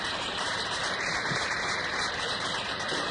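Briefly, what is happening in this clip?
Audience applauding.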